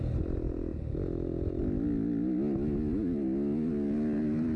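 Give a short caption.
Yamaha motocross bike's engine heard from on board, revving up and falling back over and over as the throttle is worked around the track, with brief drops where it is shut off.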